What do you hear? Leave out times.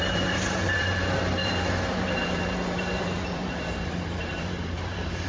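A train passing close by.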